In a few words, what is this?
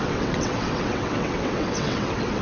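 insects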